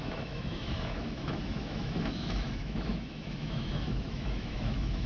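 Heritage railway locomotive running along the track: a steady low rumble with a few sharp knocks.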